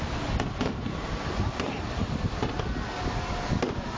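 Aerial firework shells bursting in a rapid series, about five sharp bangs over a continuous low rumble from the ongoing barrage.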